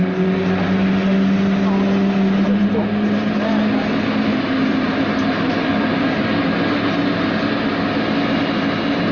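Steady drone of jet aircraft on the apron: a low hum with several held tones over a broad rushing noise, the tones shifting slightly about two and a half seconds in.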